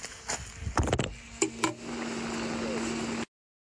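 A phone is handled and set down, with several knocks and thumps on its microphone in the first two seconds. A steady low hum follows, and the sound cuts off abruptly shortly before the end.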